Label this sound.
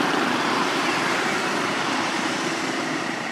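engine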